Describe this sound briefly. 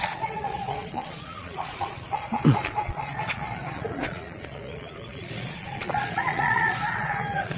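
Roosters crowing now and then, with chickens clucking.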